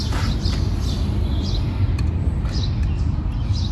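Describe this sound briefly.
Outdoor background: a steady low rumble with faint bird chirps and a few light clicks as a car door speaker and its wiring are handled.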